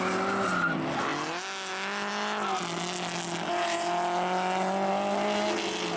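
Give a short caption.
Drift car's engine revving up and down again and again as it slides, with its tyres squealing.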